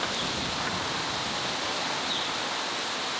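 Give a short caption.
Wind blowing across the microphone: a steady rushing noise.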